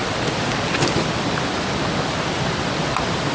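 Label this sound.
camp cot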